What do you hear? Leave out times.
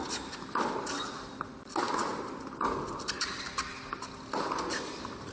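Tennis rally on an indoor hard court.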